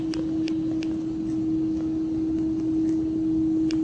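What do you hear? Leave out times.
A steady hum holding a single low pitch that grows slightly louder, with scattered light clicks and ticks.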